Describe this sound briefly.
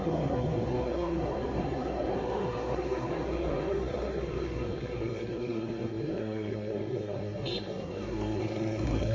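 Honda Click scooter engine running at a steady cruise, with wind rumbling on the microphone.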